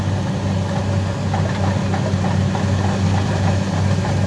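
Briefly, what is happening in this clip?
Kubota 70 Plus rice combine harvester running steadily while cutting rice, a deep engine hum with machinery clatter on top, growing louder as the machine comes closer.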